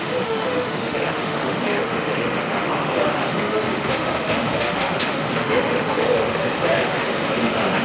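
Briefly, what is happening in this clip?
Outdoor road-race ambience.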